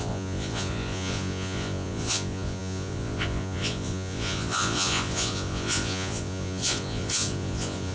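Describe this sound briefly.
Close-up eating sounds of a seafood boil: crab and shrimp shells cracking and wet mouth clicks while chewing, heard as scattered sharp clicks and cracks with quiet between.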